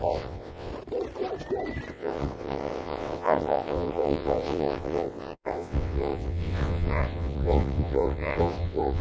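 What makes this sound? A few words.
dog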